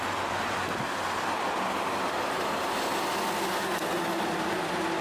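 Road traffic noise with a large dump truck's diesel engine running, steady throughout; a droning tone joins about halfway through.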